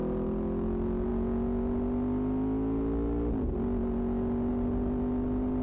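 Motorcycle engine through an SC Project aftermarket exhaust pulling under acceleration, its note rising slowly, then dropping sharply about three and a half seconds in as it shifts up a gear and climbing again.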